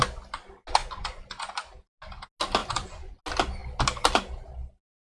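Typing on a computer keyboard: runs of quick key clicks with short pauses between words, stopping about five seconds in.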